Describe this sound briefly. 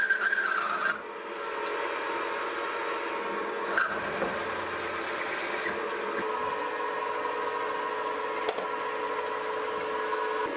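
Mini vertical mill drilling holes in a block of aluminium: the motor and spindle run steadily as the bit cuts, the sound changing abruptly several times.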